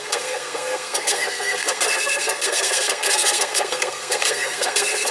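HP Envy Photo 6220 inkjet printer printing its calibration page during initial setup: the print carriage and paper feed running with a rapid, uneven run of clicks and ticks over a faint steady hum.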